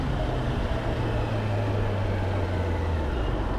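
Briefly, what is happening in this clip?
Kawasaki ZX-10R's inline-four engine, still on its stock exhaust, heard from the rider's seat while cruising.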